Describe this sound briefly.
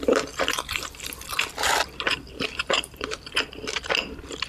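Close-miked chewing and crunching of homemade thin-crust pizza.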